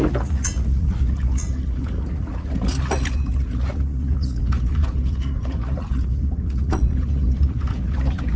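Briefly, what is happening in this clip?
Steady low rumble and hum of a sailboat under way, with scattered clicks and knocks of rigging and fittings as the mainsail is hoisted.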